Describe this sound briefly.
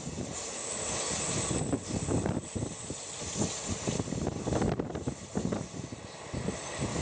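Running noise of a moving passenger train heard from an open coach doorway: an uneven low rumble of the coach on the rails, with wind buffeting the microphone in gusts.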